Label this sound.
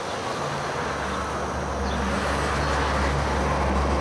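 engine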